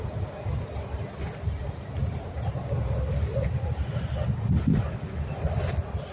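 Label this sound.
insects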